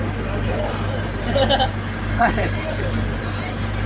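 Steady low hum of an idling bus engine, with a few faint, scattered voices from the crowd.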